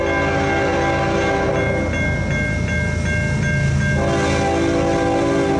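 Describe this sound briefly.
CN 3803 freight locomotive's air horn blaring in a series of long and short blasts, a chord of several notes, as the train runs through a level crossing. The low rumble of the locomotive and the rolling train runs underneath.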